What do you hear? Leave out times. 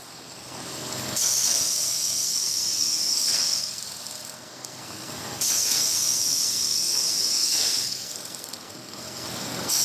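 PP bag-making machine running in a steady cycle.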